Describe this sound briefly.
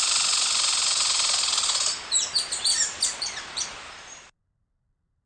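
A dense chorus of many birds chirping at once, cutting in suddenly and stopping abruptly.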